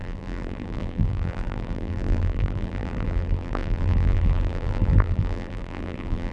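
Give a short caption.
Wind buffeting the microphone during a fast descent on a rough trail, a heavy uneven rumble that swells and eases, with scattered small clicks and rattles.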